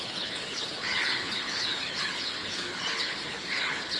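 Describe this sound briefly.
Many small birds chirping continuously.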